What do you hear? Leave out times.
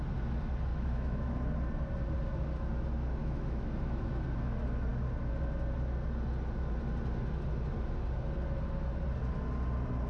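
Cab drone of a UTB U650 tractor's four-cylinder diesel engine running steadily under load, mixed with the steady hum of the PTO-driven Zmaj Zemun 223 corn picker it is pulling through the maize.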